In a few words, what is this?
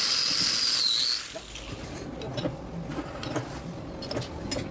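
angle grinder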